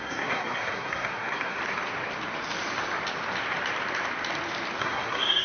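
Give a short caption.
Audience applauding.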